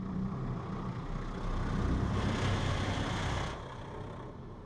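Automatic car wash running, heard from inside the car: a low machinery rumble under a hissing rush of water spray against the body that swells about two seconds in and drops away before four seconds.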